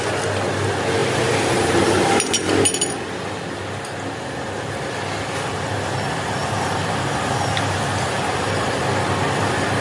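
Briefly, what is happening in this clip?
Machine-shop machinery running with a steady low hum and a few sharp metallic clicks.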